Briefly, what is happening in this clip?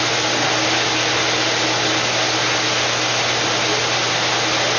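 Jackson commercial dish machine running its wash cycle: the wash pump drives a steady hiss of water spraying inside the closed cabinet, over a steady low hum.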